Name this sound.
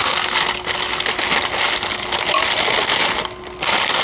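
plastic bag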